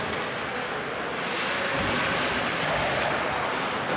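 Steady rink noise during ice hockey play: skates scraping the ice and arena hubbub blending into an even wash, with no single sound standing out.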